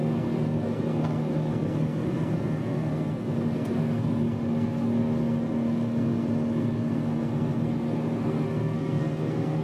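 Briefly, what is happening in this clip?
Boeing 737-800's CFM56-7B jet engines at takeoff thrust, heard from inside the passenger cabin.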